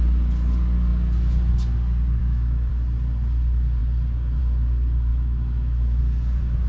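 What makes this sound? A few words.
hum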